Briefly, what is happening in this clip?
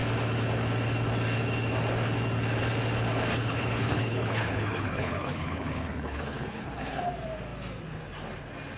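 Inside a 2007 Orion VII diesel-electric hybrid bus under way: the diesel engine's low drone climbs and holds steady.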